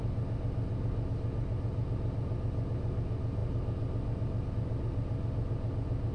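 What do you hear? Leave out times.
Truck engine idling steadily, a low even rumble heard from inside the cab, with a few faint clicks.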